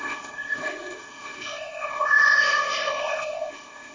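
A long, high-pitched call, a single voice held steady for about two seconds from about halfway in, wavering as it ends; it is the loudest sound here.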